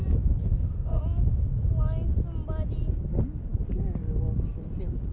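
Wind buffeting the microphone in parasail flight, a steady low rumble, with voices talking indistinctly over it.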